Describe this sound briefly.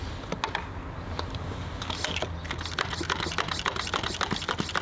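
Car-wash water sounds: water spraying and running over the bodywork.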